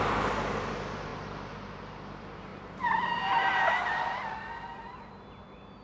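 A box truck speeding by: its engine and road noise come in suddenly and loud, then fade as it pulls away. About two and a half seconds in, tyres screech for about two seconds.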